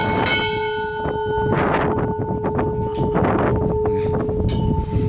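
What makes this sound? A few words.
ship's bell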